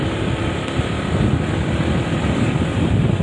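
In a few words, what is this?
scooter riding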